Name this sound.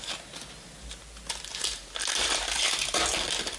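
card pack wrapper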